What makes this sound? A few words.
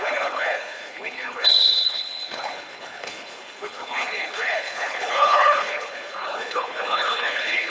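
whistle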